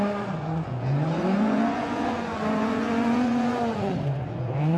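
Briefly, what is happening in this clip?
Toyota rally car's engine revving hard, its pitch climbing and falling again several times as the throttle is worked and gears change.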